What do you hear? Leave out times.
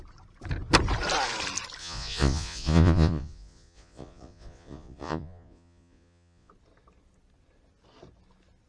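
Knocks and bumps on a plastic kayak hull.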